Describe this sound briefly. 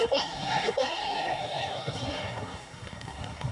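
High-pitched crying, like an infant fussing.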